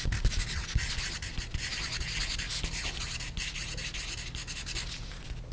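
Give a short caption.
Pencil writing on paper: continuous dry scratching of graphite across the page, broken now and then by brief pauses between strokes.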